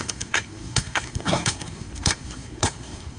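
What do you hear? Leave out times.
Broad-bladed knife chopping at a green forked wooden stick, trimming a slingshot frame.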